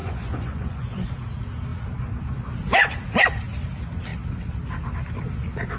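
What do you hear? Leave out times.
Dog barking.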